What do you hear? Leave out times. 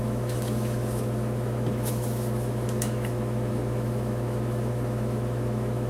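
Steady low electrical hum of a running appliance.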